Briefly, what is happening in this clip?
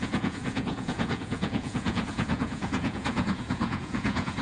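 Steam locomotive hauling a passenger train past, its running noise and wheel clicks growing louder as it nears.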